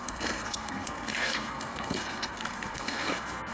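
A hand kneading raw fish fillet pieces with a salt, turmeric and chili powder marinade in a bowl: a run of short, wet clicks and rubs, with one sharper knock near the end.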